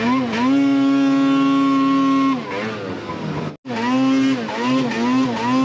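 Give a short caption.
Snowmobile engine running under a rider's throttle.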